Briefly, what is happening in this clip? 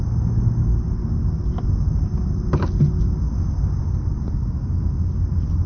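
Low wind rumble on the microphone under a steady high drone of insects, with a few sharp clicks.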